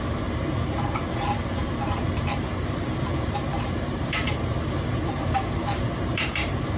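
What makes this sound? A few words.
metal can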